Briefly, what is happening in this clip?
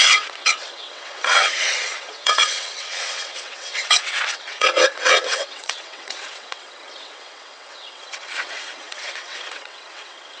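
Steel parts of a foot pump (cylinder, piston disc, rod) clinking and knocking against each other and the sheet-metal table as they are handled, in two clusters of sharp clinks.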